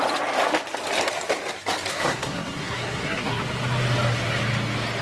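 A large woven plastic sack rustling and crinkling as it is grabbed and hauled, with many sharp crackles. About halfway through the crackles give way to a steadier noise with a low hum.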